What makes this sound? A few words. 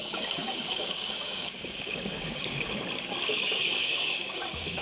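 scuba bubbles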